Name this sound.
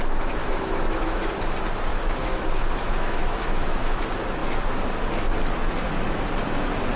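street ambience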